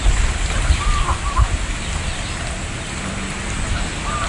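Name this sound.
animal calls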